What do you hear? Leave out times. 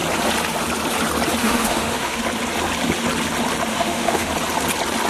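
Water pouring and splashing into a large metal pot as whole dressed chickens are rinsed in it, a steady rush of running water.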